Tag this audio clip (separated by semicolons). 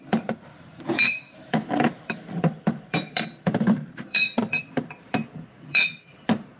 crystal; glass; glasses; kitchen